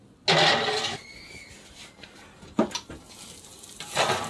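Cast iron pan going onto the metal rack of a wall oven: a short metallic clatter and scrape about half a second in that leaves a faint ring, then a single sharp knock a couple of seconds later and a soft rush of noise near the end.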